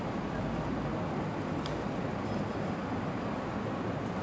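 Road traffic noise: a steady wash of cars driving through a city street junction.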